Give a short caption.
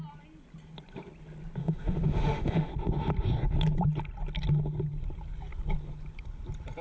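Indistinct voices over water lapping and sloshing against an action camera held at the surface of a swimming pool, with small splashes and knocks against the housing.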